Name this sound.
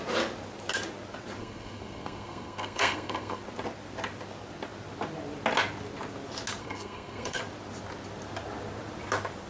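multimeter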